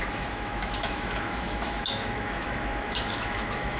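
A hand mixing masala-coated lady fish in a stainless steel bowl: faint handling sounds with a few light, sharp clicks about once a second.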